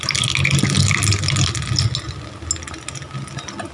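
Liquid trickling and dripping faintly through a plastic mesh sieve, with small clicks, falling to near silence after about two seconds.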